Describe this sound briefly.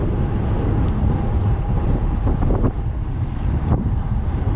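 Wind buffeting the microphone of a camera on a moving bicycle, a steady heavy low rumble.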